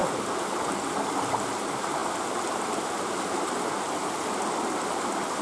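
Steady rushing noise of running water.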